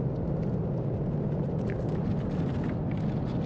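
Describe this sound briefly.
Steady in-flight cabin noise of an Airbus A350-900: a low rumble of airflow and engines.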